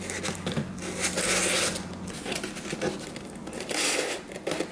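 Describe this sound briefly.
Cardboard and paper being handled: a white paper tab slid out of its slot in a homemade shoebox vending machine and the box moved about, giving a run of irregular rustling and scraping strokes.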